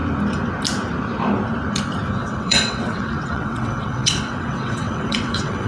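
Metal fork and spoon clinking lightly against each other and the plate while a piece of fried fish is picked up, about six short clicks, the loudest one just before two and a half seconds in with a brief metallic ring. Soft wet mouth sounds of eating lie between the clinks.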